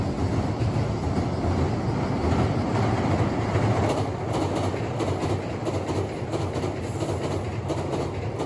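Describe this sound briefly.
Hankyu 7000 series ten-car electric train passing at speed over a steel railway bridge: a continuous rumble of wheels on rails, with rapid clicking of the wheels over the rail joints.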